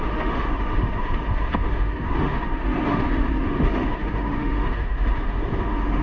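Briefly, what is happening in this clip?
Dirt bike engine running under a rider's throttle, its revs repeatedly rising and falling as it climbs and picks its way over rocky single-track.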